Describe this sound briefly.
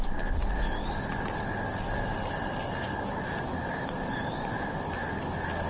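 Evening insect chorus of crickets and other insects: a steady high drone with a fast, even pulsing chirp underneath.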